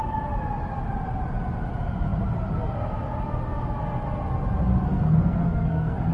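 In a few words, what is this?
siren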